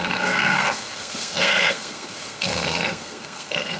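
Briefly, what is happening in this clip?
Pig grunting.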